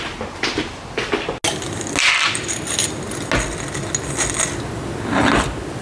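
Supplement capsules rattling in a small bottle, followed by a few sharp clicks as the bottle and its cap are handled and set on a wooden board. The rattle, about one and a half seconds in, is the loudest sound.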